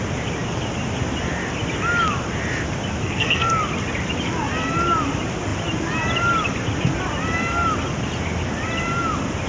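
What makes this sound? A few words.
animal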